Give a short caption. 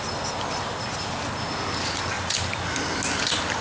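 Carving knife slicing chips off a small wooden figure.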